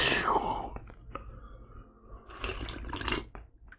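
A man sipping a drink from a travel mug: a long hissy slurp in the first second, then small clicks and a shorter burst of sipping and swallowing about three seconds in.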